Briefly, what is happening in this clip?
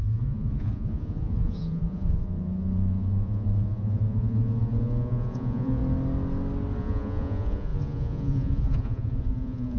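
BMW E46 330i's 3.0-litre straight-six heard from inside the cabin, revs repeatedly falling on braking for corners and climbing again under acceleration between roughly 2,000 and 4,500 rpm. A low tyre and road rumble runs underneath, with a few sharp clicks.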